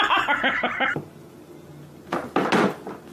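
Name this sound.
laughter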